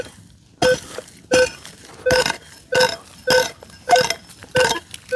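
Digging with a metal hand tool into soil, in steady strokes about every two-thirds of a second, each stroke clinking with a short metallic ring, to unearth a metal-detector target.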